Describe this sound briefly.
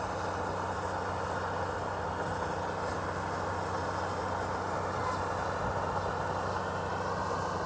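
Caterpillar D6T crawler dozer's diesel engine working, with a steady pitch.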